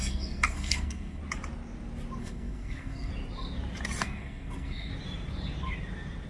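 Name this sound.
serving spoon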